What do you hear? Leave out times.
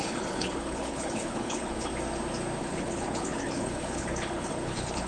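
Steady background hiss with a low hum and a thin high whine: room tone and recording noise, with a few faint light ticks.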